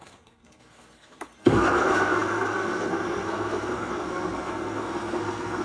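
Countertop blender switched on about one and a half seconds in, its motor running steadily and loud as it blends pitaya, pineapple, banana and coconut water into a smoothie base. A few faint clicks of handling come before it starts.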